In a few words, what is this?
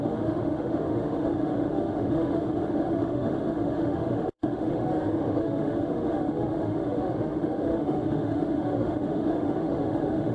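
boat engine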